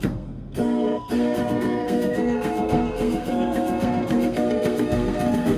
neoscenes: solid-state hurdy-gurdy